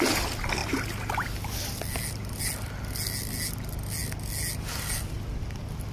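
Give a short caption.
Wind rumbling on the microphone.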